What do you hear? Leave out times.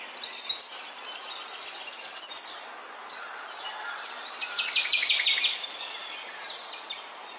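Small birds chirping and twittering in quick repeated bursts, with a few short clear whistles, over a soft steady hiss.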